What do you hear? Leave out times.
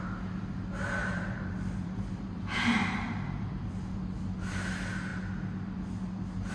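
A woman breathing hard from exertion during glute bridge reps.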